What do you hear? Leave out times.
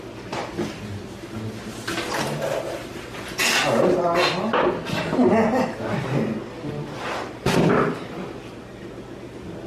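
Indistinct talking between people in a small room, with a few brief knocks of handling.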